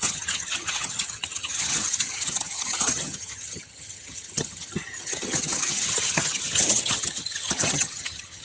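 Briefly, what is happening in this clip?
Dry leaves and grass stems rustling and crackling in irregular bursts as the forest-floor undergrowth is pushed aside and a mushroom is picked up, over a steady high-pitched hiss.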